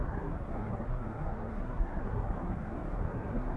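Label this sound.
ambient noise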